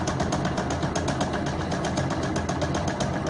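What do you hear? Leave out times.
Small home-built gamma-type Stirling engine running on its methylated-spirit burner: a fast, even mechanical clatter.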